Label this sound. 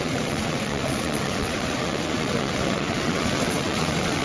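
stream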